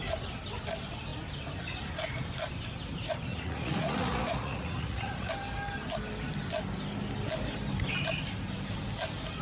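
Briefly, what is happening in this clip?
Kitchen knife chopping green onions on a thick wooden chopping board.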